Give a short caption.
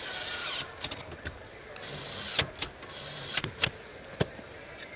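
Car interior assembly work at a dashboard.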